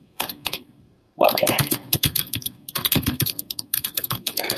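Typing on a computer keyboard: quick runs of keystrokes with a short pause about a second in.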